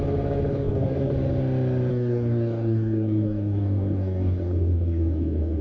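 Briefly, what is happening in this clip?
Straight-piped sport bike engine running loud while riding.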